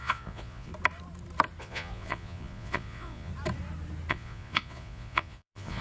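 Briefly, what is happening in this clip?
Two kitchen knives chopping green chillies on a wooden cutting board.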